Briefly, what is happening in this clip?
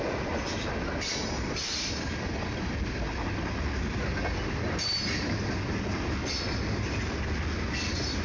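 Canadian National freight train's loaded tank cars rolling past close by: a steady heavy rumble of steel wheels on the rails.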